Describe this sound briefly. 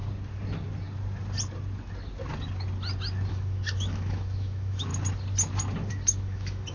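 Mixed aviary finches chirping.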